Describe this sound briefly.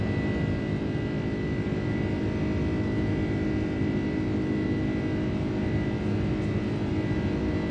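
Boeing 747-400 jet engines heard inside the upper-deck cabin: a loud, steady roar with several held humming tones and a thin high whine. The noise holds level throughout.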